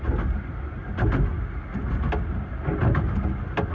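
Rumble and rattle of a 15-inch gauge miniature railway carriage running along the track, heard from inside its rear compartment, with irregular clicks and knocks from the wheels and running gear.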